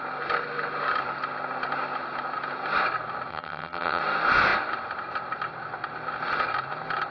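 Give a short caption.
Figure-8 race car engine heard from inside the car, running at low, steady revs, its pitch stepping up and down a few times, with constant rattling from the car body.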